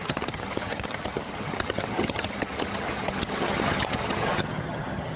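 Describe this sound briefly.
Heavy wet snowfall hitting surfaces: a dense hiss with many small sharp ticks.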